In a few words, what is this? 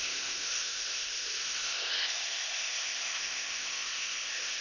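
angle grinder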